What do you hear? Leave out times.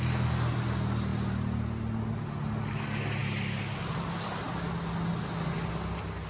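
Sea waves washing ashore in swells.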